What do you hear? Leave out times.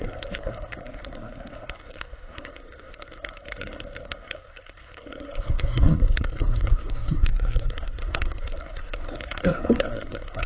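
Water sloshing and gurgling around a submerged camera, heard muffled from under the surface.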